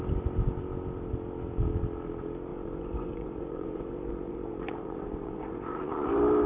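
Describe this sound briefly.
Small 49cc two-stroke engine on a scooter running steadily at around 3000 rpm.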